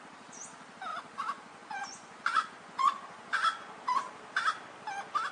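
Gray-cowled wood rail calling: a rhythmic series of short, loud, sweeping notes, two or three a second, growing louder about halfway through.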